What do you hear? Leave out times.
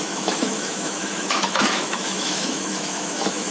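A steady hiss runs throughout. Over it come scattered clicks, knocks and scrapes as a spring-lever batter scoop works cupcake batter out of a metal pot.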